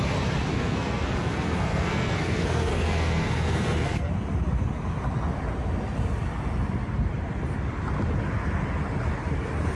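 Steady road-traffic rumble on a high road bridge, mixed with wind noise on the microphone. The high hiss drops away suddenly about three and a half seconds in, leaving mostly the low rumble.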